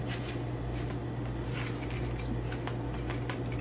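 Taco seasoning mix shaken out of a shaker bottle over a pot: a few soft, short shakes, roughly in pairs about a second and a half apart, over a steady low hum.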